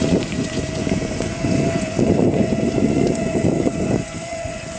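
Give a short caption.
Steady whine of a Segway PT's electric drive, one held tone with fainter overtones above it, under gusty wind rumble on the microphone.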